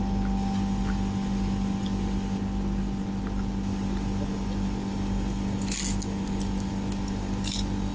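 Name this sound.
hum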